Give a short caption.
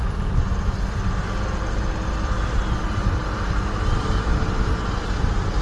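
Diesel tractor engine running steadily under plowing load, a continuous low rumble with a steady hum over it.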